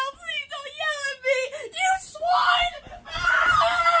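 A boy wailing and screaming, a wobbling cry for the first two seconds turning into a longer held scream, with low footstep thuds underneath as he runs off.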